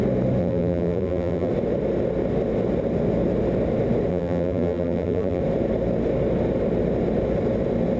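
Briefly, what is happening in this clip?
Cessna 172's piston engine and propeller running steadily in flight, heard from inside the cabin as a loud, constant low drone.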